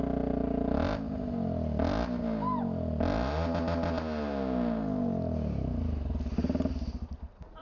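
Motorcycle engine, just started, running and revved up and down several times with rising and falling pitch, then dropping away near the end.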